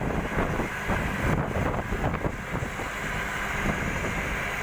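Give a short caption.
Steady engine and road noise of a moving bus, heard from inside through an open window, with wind buffeting the microphone.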